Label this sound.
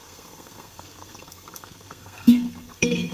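water pouring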